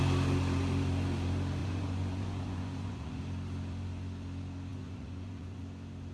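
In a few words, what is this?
motor vehicle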